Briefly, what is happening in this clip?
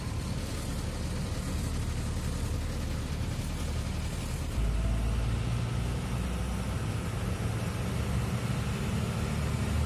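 Laden truck's diesel engine running as it drives off, heard from inside the cab.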